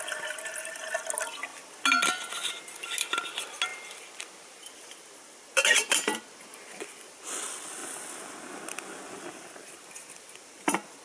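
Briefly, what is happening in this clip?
Metal camp cookware being handled: scattered clinks and clanks with short ringing tones, between stretches of softer rustling.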